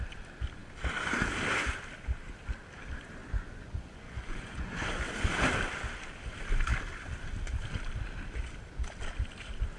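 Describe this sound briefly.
Stand-up paddle strokes through seawater.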